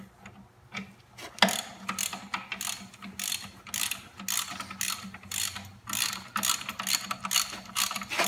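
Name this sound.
ratchet wrench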